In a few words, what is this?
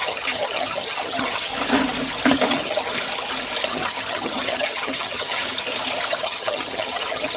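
water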